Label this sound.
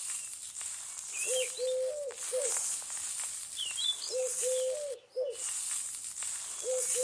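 birds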